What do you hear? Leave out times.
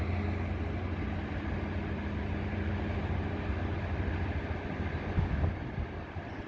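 Mt. Washington Cog Railway diesel locomotive pushing its passenger coach uphill, its engine giving a steady low hum that grows louder as it climbs.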